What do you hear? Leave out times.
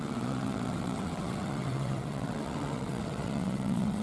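Diesel engines of loaded light dump trucks pulling up a steep grade. The first truck's deep engine note rises slowly in pitch.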